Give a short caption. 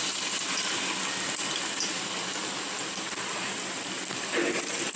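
Gram-flour-battered potato patties deep-frying in hot oil in an iron kadhai: a steady sizzle with scattered crackling pops.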